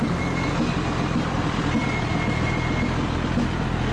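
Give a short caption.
Aerial ladder fire truck's diesel engine running with a steady low drone as the truck rolls slowly past, over a background hiss.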